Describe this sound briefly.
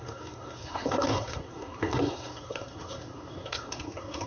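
Spatula stirring chicken pieces in a thick gravy in a pot.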